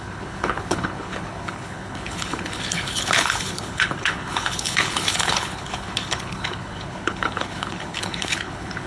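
A tangle of plastic wall-adapter chargers and their cords being gathered up and shifted on a tile floor: scattered plastic clatters and knocks, with a busier run of them around the middle.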